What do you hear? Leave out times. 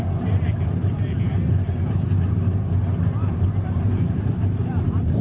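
Drift cars' engines running hard with tyre noise.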